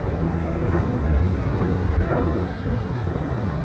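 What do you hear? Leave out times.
Large Caterpillar wheel loader's diesel engine working steadily under load while its long lever attachment pries at a marble block.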